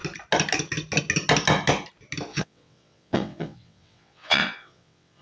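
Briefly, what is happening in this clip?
Fork beating eggs in a bowl.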